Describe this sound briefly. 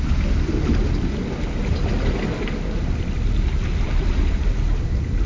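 Wind buffeting the microphone over small sea waves washing against the rocks of a seawall, a steady low rumble.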